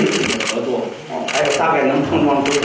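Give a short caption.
Camera shutters clicking in several rapid bursts.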